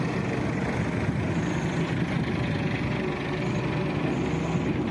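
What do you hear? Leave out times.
Heavy diesel engines running steadily: a Daewoo wheeled excavator digging soil and loading it into a tractor trolley, with the tractor's engine running alongside.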